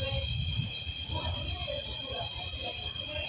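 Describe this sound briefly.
A steady, high-pitched chorus of night insects.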